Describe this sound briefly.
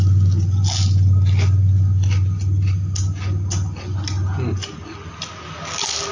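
A person eating: crunching bites of fried crackers (kerupuk) and chewing.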